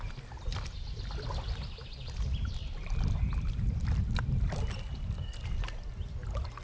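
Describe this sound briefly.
A small fishing boat out on the water, with steady low rumbling and repeated knocks and splashy noises of the boat and gear on the water.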